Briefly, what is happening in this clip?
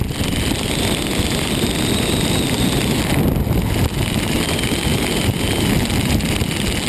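Airflow buffeting a helmet-mounted camera's microphone under a parachute canopy: a loud, steady low rumble of wind noise.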